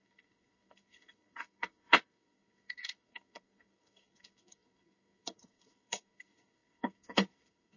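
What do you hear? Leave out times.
Scattered clicks, taps and light knocks as a motherboard fitted with a tower CPU cooler is handled and turned over on a table.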